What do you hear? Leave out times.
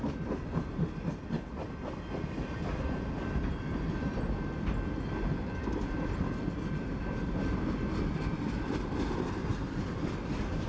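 Freight train of container flatcars rolling past close by: a steady, loud rumble of steel wheels on rail with the clickety-clack of wheels crossing rail joints.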